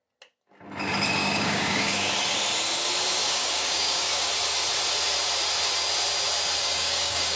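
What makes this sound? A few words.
table saw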